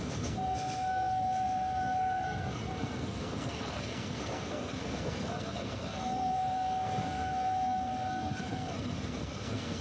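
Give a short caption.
Passenger train running, its wheels and carriage rumbling steadily as heard from an open doorway.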